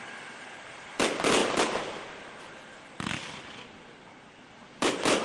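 Aerial fireworks shells bursting overhead: a quick cluster of bangs about a second in, a single bang around three seconds, and another rapid cluster near the end, each trailing off in an echo.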